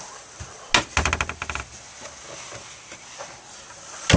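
Cabinet in an RV bedroom being worked: a sharp click about half a second in, followed by a quick rattle of small clicks, then one loud knock near the end.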